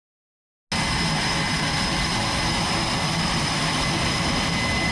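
Jet engines of F/A-18 Super Hornets running on an aircraft carrier's flight deck: a steady rushing noise with a high, steady whine, starting about a second in.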